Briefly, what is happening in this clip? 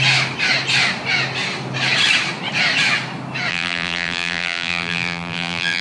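A flock of red-and-green macaws squawking.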